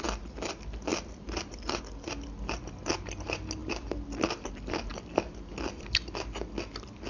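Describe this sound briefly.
A person chewing a mouthful of meat-stuffed bell pepper.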